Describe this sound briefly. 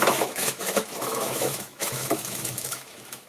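Unpacking noise: a cardboard box and a clear plastic bag are handled, with crinkling, rustling and scraping of cardboard as the wrapped dehumidifier is drawn out.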